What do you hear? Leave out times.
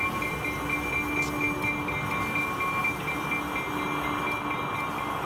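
Budd RDC diesel railcar running through the rail yard: a steady diesel drone with a constant whine.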